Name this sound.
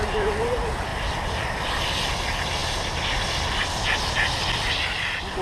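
hose water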